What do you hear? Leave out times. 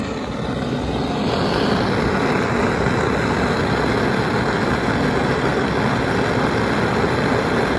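Gas torch flame burning steadily with a loud rushing noise as it melts scraps of gold into a bead.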